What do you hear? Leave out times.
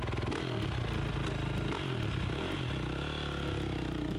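Honda CRF450 dirt bike's single-cylinder four-stroke engine running loud, revved up and down.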